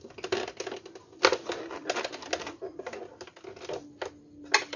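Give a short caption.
Irregular clicking and clattering of the plastic housing of an Epson L361 inkjet printer as its snap-fit locks are pried open with a screwdriver and the casing is handled, with a few duller knocks.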